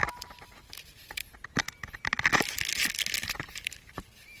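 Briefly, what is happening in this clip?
Foil snack packet crinkling as a cat noses into it and licks food from inside.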